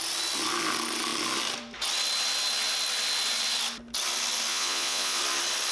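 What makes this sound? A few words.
power tool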